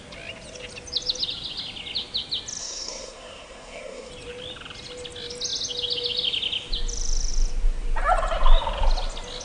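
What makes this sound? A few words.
wild turkey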